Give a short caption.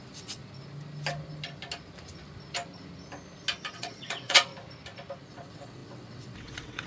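Irregular light clicks and taps of tools and metal bicycle parts being handled, with a few sharper knocks. The background hiss changes suddenly several times where short clips are joined.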